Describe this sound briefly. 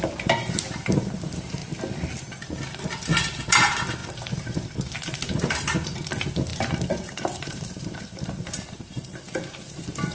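Hot cooking oil sizzling in a stainless steel pot as prawn crackers puff up in it. Chopsticks click and scrape against the pot now and then.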